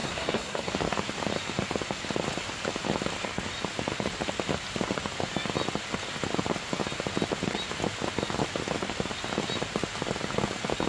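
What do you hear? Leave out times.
Heavy rain falling steadily on forest foliage, a dense run of individual drops striking close by.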